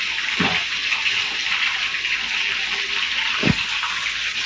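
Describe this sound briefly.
Chicken pieces deep-frying in hot oil in a steel wok, a steady loud sizzle.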